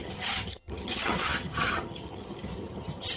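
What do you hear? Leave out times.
Kitchen knife cutting into a whole head of white cabbage, a few short cutting strokes.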